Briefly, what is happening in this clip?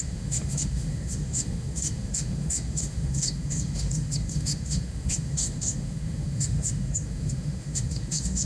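Kingfisher nestlings begging for food.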